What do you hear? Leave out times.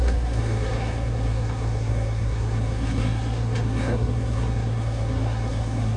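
Diesel engine of a Sumitomo SH long-reach excavator running steadily with its hydraulics working the boom and bucket.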